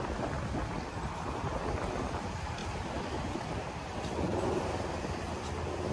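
Road traffic noise mixed with wind. A vehicle's engine grows louder about four seconds in and keeps running.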